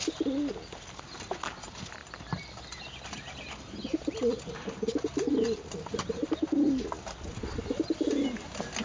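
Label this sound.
pigeon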